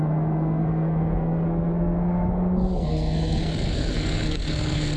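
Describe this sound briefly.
Sport motorcycle's engine running under way, its note rising and falling through the bends and breaking off briefly several times, over wind rush.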